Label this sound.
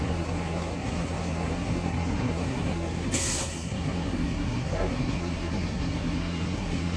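air horn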